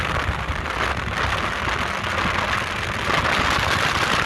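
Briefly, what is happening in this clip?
Powerboat running at high speed, about 60 mph with the engine near 5,000 rpm: a loud, steady rush of wind and water over the hull and microphone, with the engine's low drone underneath. The rush dips briefly a few times.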